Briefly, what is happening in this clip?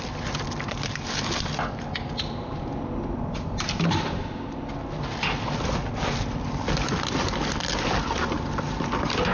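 Rubbish being rummaged through by hand in a metal drum: cardboard, plastic packaging and small metal items rustling and clattering.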